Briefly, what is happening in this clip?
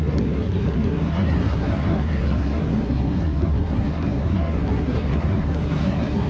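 Motorboat under way in rough seas: the engine runs steadily at speed under strong wind buffeting the microphone and the wake churning behind the stern.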